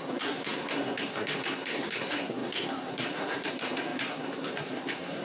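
Chalk tapping and scraping on a chalkboard as words are written: short, sharp, irregular clicks, several a second, over a faint steady hum.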